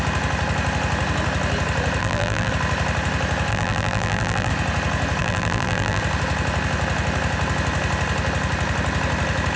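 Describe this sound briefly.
Mobile rice huller and its engine running steadily while milling rice, a fast even pulse under a steady high whine.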